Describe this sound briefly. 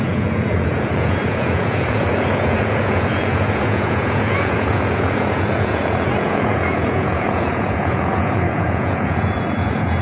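A steady, even rushing noise that holds at one level throughout, with no voice over it.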